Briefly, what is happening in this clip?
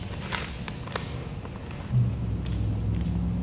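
Paper rustling and small taps as cut-out paper pieces are handled and pressed onto a brown paper bag.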